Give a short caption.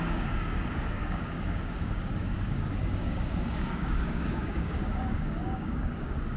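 Road traffic on a seafront street.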